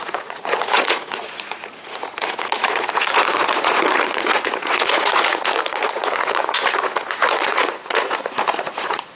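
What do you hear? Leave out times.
A dog nosing tennis balls around in a metal muffin tin to get at treats hidden in the cups: a busy run of scraping, knocking and rattling against the tin.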